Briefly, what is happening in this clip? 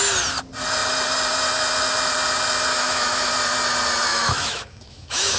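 Cordless drill boring holes through steel track and frame, its motor whining steadily in several runs with short stops and pitch dips as the trigger is let off.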